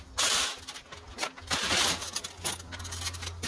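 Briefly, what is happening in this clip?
A small engine running low in the background under a series of clicks and knocks of equipment being handled.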